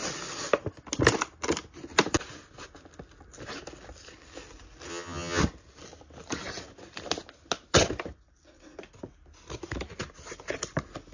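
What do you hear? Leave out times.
Hands tearing open thin grey cardboard toy packaging and crinkling plastic wrapping: an irregular run of ripping, crinkling and scraping with sharp clicks and snaps scattered through it.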